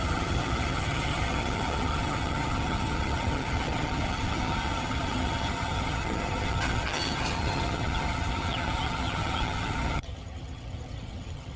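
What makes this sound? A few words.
diesel locomotive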